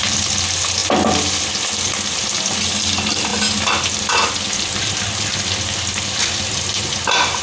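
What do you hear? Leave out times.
Sliced onions sizzling in hot mustard oil in a wok.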